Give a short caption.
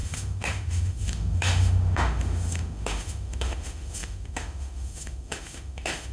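Hands handling tarot cards on a table.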